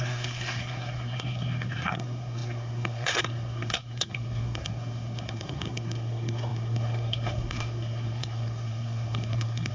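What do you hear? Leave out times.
Water poured into a metal camp kettle, with scattered sharp clicks and clinks of the kettle and its lid.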